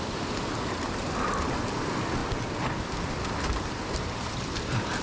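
Mountain bike riding over a rocky dirt trail: a steady rushing noise of tyres on dirt and rock, with frequent clicks and rattles from the bike.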